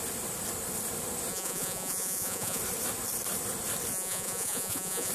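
Steady hum of a large swarm of honeybees flying about.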